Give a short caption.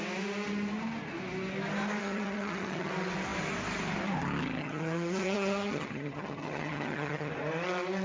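Rally car engine revving hard, its pitch climbing and dropping over and over as it accelerates, shifts and brakes around a tight asphalt stage.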